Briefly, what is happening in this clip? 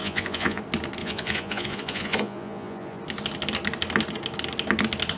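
Typing on a computer keyboard.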